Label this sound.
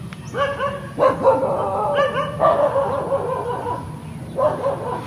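animal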